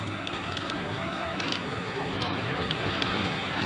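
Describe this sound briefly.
Strong wind blowing through the pine trees and over the nest cam's microphone.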